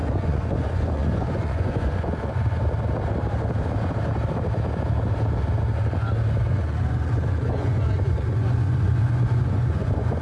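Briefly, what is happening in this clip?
Motorboat engine running steadily under way, a constant low drone mixed with the rush of wind and water.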